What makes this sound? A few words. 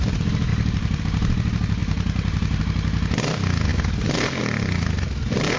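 motorcycle engine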